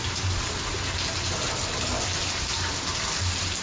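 Steady rushing, water-like noise, with uneven low rumbles underneath.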